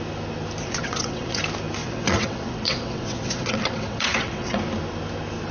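Vinegar poured from a plastic bottle into a stainless-steel mixing bowl, with a run of short clicks and knocks as bottles are handled and set down on a stone counter, two of them louder, about two and four seconds in. A steady low hum sits underneath.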